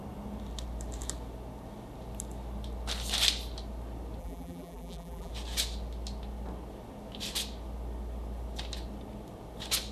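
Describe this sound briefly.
Knife trimming the browned crust off baked sponge cake layers on parchment paper: a dozen or so short, crisp cutting and crackling clicks at irregular intervals, over a steady low hum.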